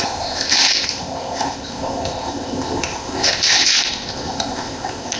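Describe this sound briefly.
Pages of a thick paperback manual being turned and riffled by hand.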